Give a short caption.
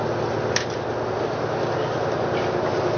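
Steady interior noise of a KiHa 85 series diesel railcar under way: a constant drone with a low hum, broken by a few short clicks.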